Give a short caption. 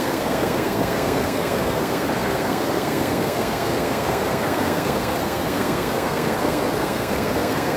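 Running water rushing steadily, an even hiss with no breaks, splashes or changes.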